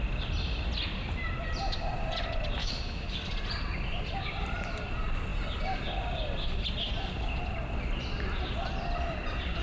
Minde Park, Zhonghe Dist. - Walking through the park
Walking through the park, sound of the birds, traffic sound, Child
Zhonghe District, 國光街215巷24弄10號, April 2017